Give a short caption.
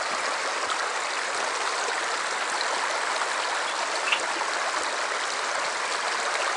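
Shallow, stony mountain stream flowing and rushing steadily over rocks.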